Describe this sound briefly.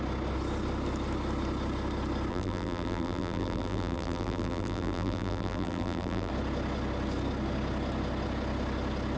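Heavy machine's engine idling steadily while its large tyre bears down on a toy car.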